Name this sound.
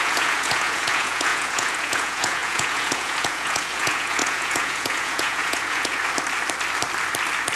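applause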